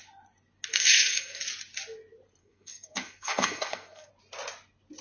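Handling noise from jewellery being moved about: a rustle about a second in, then several short clinks and knocks.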